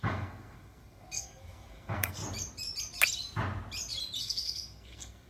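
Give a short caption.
Cockatiel chirping and warbling in short clusters of high notes.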